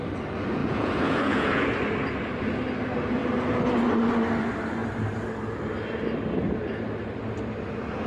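Steady running rumble of the Dhumketu Express passenger train, heard from an open coach window. A truck engine passes close alongside in the middle, with a held low hum that swells and fades.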